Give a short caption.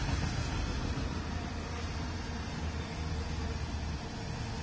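Union Pacific freight train's autorack cars rolling past, a steady noise of steel wheels on rail.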